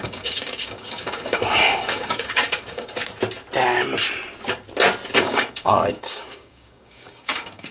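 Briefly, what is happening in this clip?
Rustling, clicking and scraping of sleeved power-supply cables being pulled and fed through a PC case's cable-routing holes.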